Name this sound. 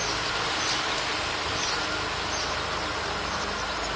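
ambience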